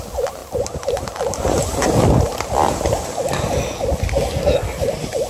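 Skis running through powder snow heard on a body-worn camera, with wind on the microphone and a faint short squeak repeating about three times a second.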